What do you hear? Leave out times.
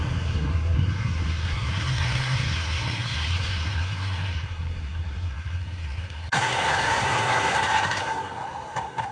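Arctic Cat Jag snowmobile's two-stroke engine running steadily under way.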